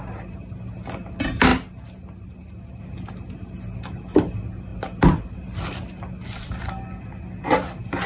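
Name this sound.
knife chopping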